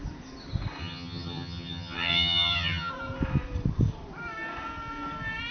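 Cat yowling in an aggressive face-off with another cat: a loud yowl that rises then falls about two seconds in, then a long drawn-out yowl from about four seconds in that climbs in pitch near the end.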